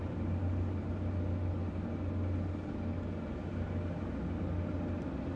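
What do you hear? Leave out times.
Ship diesel engines running steadily with a strong low hum. A high whine above it slowly rises in pitch.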